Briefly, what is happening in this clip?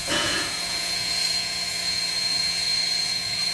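1943 Baldwin-built AC16 (USATC S118 type) steam locomotive under steam.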